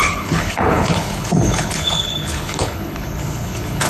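Books being put away on a wooden shelf: two sharp knocks about a second apart, with light handling noise around them.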